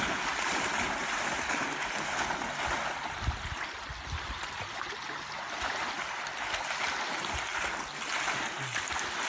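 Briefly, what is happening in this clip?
Small choppy waves lapping at a lakeshore, with dogs splashing as they bound and swim through the shallows, and a few sharper splashes.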